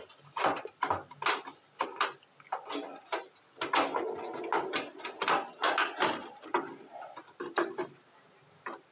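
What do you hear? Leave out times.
Irregular clicks and knocks of hands working inside a desktop PC case, handling a graphics card at the motherboard's expansion slots: plastic and metal parts tapping and snapping.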